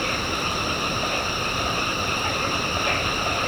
綠屋民宿, 桃米里 Nantou County - Early morning
Crowing sounds, Bird calls, Frogs chirping, Early morning
Zoom H2n MS+XY
Puli Township, Nantou County, Taiwan